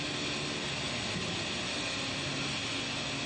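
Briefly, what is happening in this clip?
Homemade 1-ton hydraulic cargo lift lowering its carriage: a steady mechanical running noise.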